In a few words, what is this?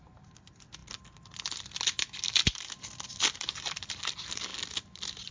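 booster pack wrapper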